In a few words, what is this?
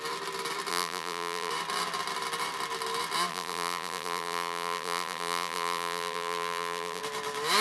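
snowmobile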